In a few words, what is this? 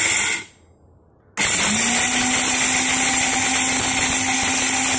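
spice grinder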